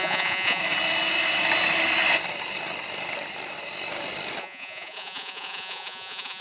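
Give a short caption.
Electric hand mixer beating eggs in a glass bowl, whipping them into a pale froth.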